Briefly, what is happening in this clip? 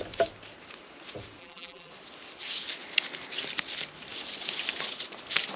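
Nylon webbing tree strap being wrapped and pulled around a tree trunk, rustling and scraping against the bark.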